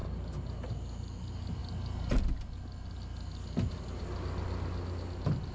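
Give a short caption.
Footsteps and handling thumps from a hand-carried camera on a walk, five or six spaced thuds over a steady low rumble.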